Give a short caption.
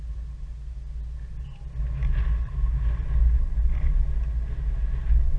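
Wind buffeting the microphone: a low rumble that swells and falls in gusts, with faint distant voices now and then.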